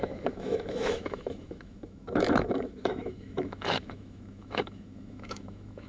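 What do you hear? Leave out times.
Close-up handling noise picked up by a small onboard action camera's microphone: irregular clicks, scrapes and scuffs.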